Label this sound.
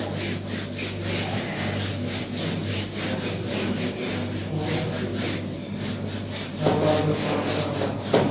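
whiteboard eraser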